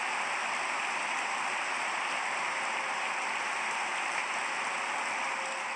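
Large audience applauding: steady, dense clapping that eases slightly near the end.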